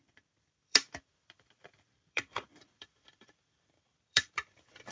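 Sprue cutters snipping a plastic model-kit sail off its sprue: sharp clicks in three quick pairs, about a second in, midway, and near the end.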